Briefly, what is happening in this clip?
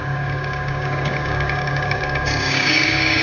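Wood lathe running with a steady motor hum while a gouge cuts a spinning fountain-pen blank, the cut giving a continuous hiss as shavings fly off: roughing the pen body to a rounded profile.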